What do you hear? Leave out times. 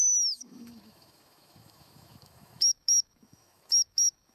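Gundog training whistle: one long, steady, high blast.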